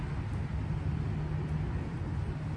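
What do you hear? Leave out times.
City street traffic: a steady low engine hum from a motor vehicle over a general traffic rumble.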